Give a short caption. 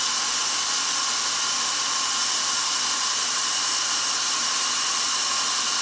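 A large log band sawmill running steadily, its band blade sawing a teak log, with a high steady whine over the machine noise.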